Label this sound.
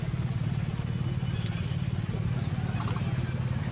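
animal calls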